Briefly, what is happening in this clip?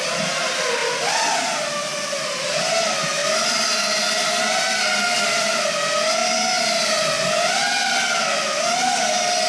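FPV racing quadcopter with T-Motor F60 Pro II 2500kv brushless motors whining as it flies around, the pitch rising and falling continually with the throttle.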